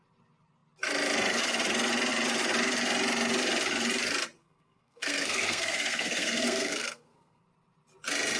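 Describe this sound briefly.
Benchtop drill press boring through a wooden board with a Forstner bit as the feed handle is lowered.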